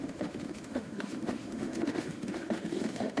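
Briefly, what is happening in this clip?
Plastic wheels of a Kiddieland Sofia the First ride-on toy car rolling over concrete pavement: a steady rough rumble with many irregular clicks and rattles.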